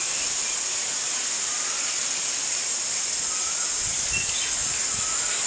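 Steady high-pitched insect drone with a few faint, short bird notes scattered through it, and a brief low rumble about three and a half seconds in.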